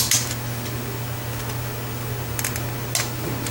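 A steel piston ring clicking against the piston as it is worked into its groove by hand: two sharp clicks early, then a few faint ticks, over a low steady hum.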